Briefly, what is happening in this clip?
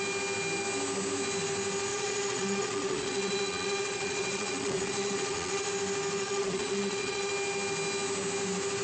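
Wood-carving CNC router running: the spindle router holds a steady whine as its bit cuts a relief into a wooden panel. Under it, lower tones rise and fall in pitch as the machine's axes move.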